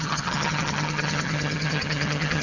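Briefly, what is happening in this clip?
Honda GX120 single-cylinder four-stroke engine on a homemade motorized bicycle, running and revving as the bike pulls away through its CVT. The engine is running rich after an adjustable main jet was fitted.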